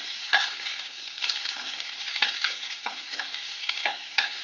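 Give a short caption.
Small onions (shallots) sizzling steadily in hot oil in a stainless steel kadai, with frequent clicks and scrapes of a spatula stirring them against the pan.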